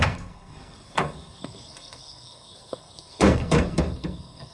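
A door being opened, with several clunks and clatters, the loudest about three seconds in. Crickets chirp steadily from outside once it is open.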